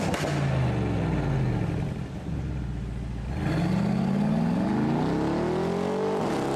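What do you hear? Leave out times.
Mercedes-AMG G63's twin-turbo V8 through a Fi Exhaust valvetronic system with catless downpipes.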